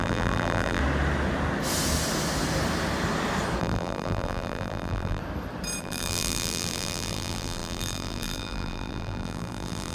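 Northern class 319 electric multiple unit standing at the platform, its equipment giving a steady low hum. There are stretches of air hiss, and short high beeps come twice around the middle.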